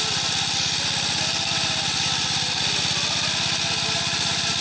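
Small engine-driven water pump running steadily with an even, rapid beat as it pumps water out of a pond.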